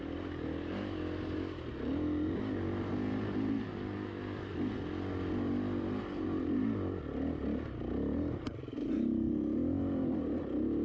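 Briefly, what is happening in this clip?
Dirt bike engine under way, its revs rising and falling with the throttle.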